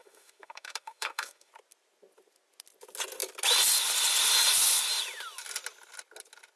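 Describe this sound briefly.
Steel parts of a quick-change tool post clicking and clinking as the post is taken off a mini lathe's compound slide and handled.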